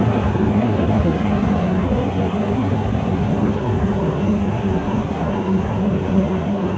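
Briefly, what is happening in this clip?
Scania 164L 580's V8 diesel engine running under way downhill, heard from inside the cab with road noise.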